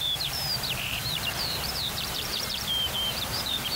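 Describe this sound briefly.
Songbirds singing in a continuous run of quick chirps and trills, over a low steady rumble.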